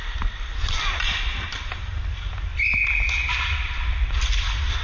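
Inline skating on an indoor rink floor, heard from a camera worn by the skater: a steady low rumble of wheels and wind on the microphone, with a few sharp knocks about a second in and a brief high steady tone about three seconds in.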